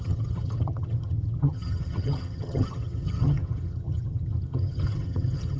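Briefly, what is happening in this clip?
Boat engine running steadily with a constant low hum, with faint water noise against the hull.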